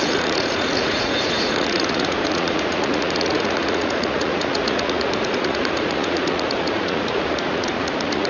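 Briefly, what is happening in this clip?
Steady rush of river water.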